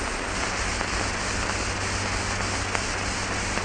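Steady hiss and low hum of an old film soundtrack, with a few faint clicks.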